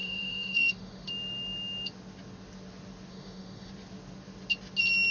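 Piezo buzzer of a homemade continuity tester beeping as its probes touch the leads of a resistor. It gives a steady high-pitched tone three times, each under a second long, with scratchy crackles as the contact makes and breaks. The beep shows current passing through the resistor, so it tests good.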